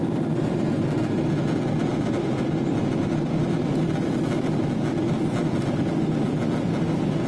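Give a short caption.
Jet airliner cabin noise during the climb-out: the steady low rumble of the engines and the air rushing past the fuselage, even in level with no change.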